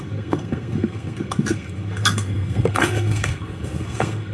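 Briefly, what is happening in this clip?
Glazed ceramic dishes and a bowl clinking and knocking against each other as they are handled and set down.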